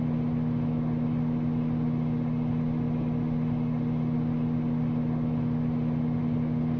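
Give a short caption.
Microwave oven running: a steady, low, even hum that does not change.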